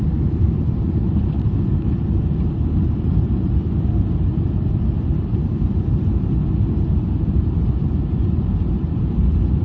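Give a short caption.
Boeing 777-300ER's GE90 engines spooling up for takeoff, heard from inside the passenger cabin: a loud, steady rumble.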